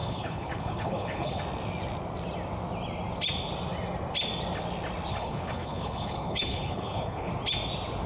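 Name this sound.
robin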